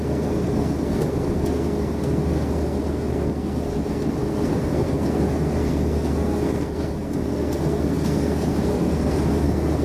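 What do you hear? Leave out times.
Cabin noise of an Airbus A340-500 taxiing, its Rolls-Royce Trent 500 engines running at taxi power.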